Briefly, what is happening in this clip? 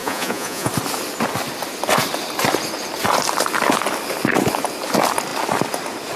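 Footsteps of a hiker walking at a steady pace on a dry, stony trail, each step a short crunch.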